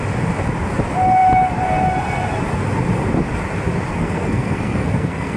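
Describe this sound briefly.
A passenger train runs with a steady rumble and wheel clatter, heard from an open coach doorway. An electric locomotive's horn sounds several times on one pitch.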